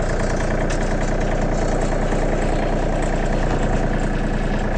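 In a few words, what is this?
tractor engine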